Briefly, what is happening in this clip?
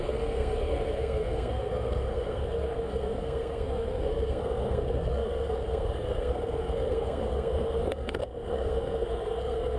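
Road bike riding at speed, heard on a bike-mounted camera: steady wind rush and road rumble.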